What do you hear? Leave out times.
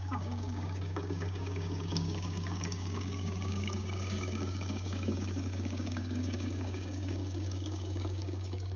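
Milk replacer running from a mixer's spout valve into a plastic calf bottle, the pitch of the pour rising as the bottle fills.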